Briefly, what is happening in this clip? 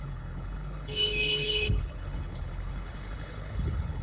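Tata 407 4x4 light truck's diesel engine pulling over rough dirt, its pitch rising and falling with the throttle.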